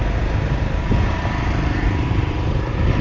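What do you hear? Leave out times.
Steady drone of engines running.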